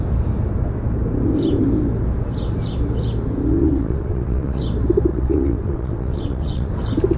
Hamburg, Deutschland - Pigeons
Binnenalster, Ballindamm. On the dock, pigeons flirting.